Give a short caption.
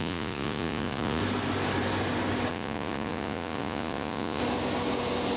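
A procession of farm tractors driving past one after another, their diesel engines running steadily.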